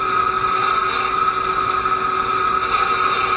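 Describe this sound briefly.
Simulated flux-cored arc welding sound from a Lincoln Electric VRTEX 360 virtual-reality welding trainer.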